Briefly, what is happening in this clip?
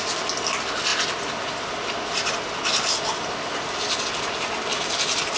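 Manual toothbrush scrubbing teeth: a steady run of quick, irregular scratchy strokes.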